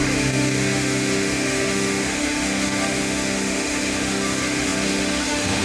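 An engine running steadily, with an even hum.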